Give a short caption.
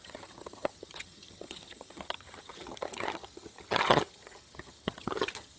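Irregular clicks and crackles of live crayfish shells scraping in a plastic tub and being handled as they go into a pot of steaming coconut milk.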